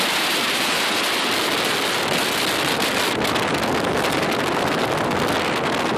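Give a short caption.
Speedboat running at speed, with wind blowing hard on the microphone over the rush of water past the hull.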